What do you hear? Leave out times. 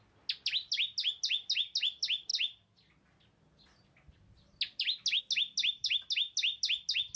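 Bar-winged prinia (ciblek) singing.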